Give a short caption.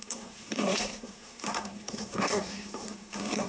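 Eggbeater hand drill being cranked steadily, its toothed gears clattering and a 1/8-inch twist bit rasping its way into softwood, rising and falling in uneven pulses with the turns of the crank.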